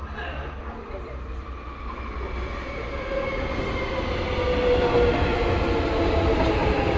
Fuxinggang Station, Taipei - On the platform
In the MRT station platform, Waiting for the train
Binaural recordings, ( Proposal to turn up the volume )
Zoom H4n+ Soundman OKM II
北投區, 台北市 (Taipei City), 中華民國, 16 February 2014